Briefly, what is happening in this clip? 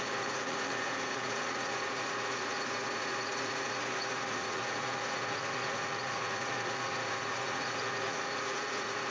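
Metal lathe running with a steady, even mechanical hum of several tones, with no distinct strokes.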